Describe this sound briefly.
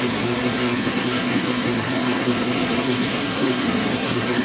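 Steady mechanical hum with a couple of low droning tones, like an air-conditioning unit or fan.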